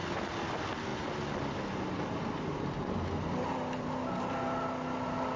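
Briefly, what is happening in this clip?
Triumph TR7 V8's engine heard from inside the cabin under hard acceleration.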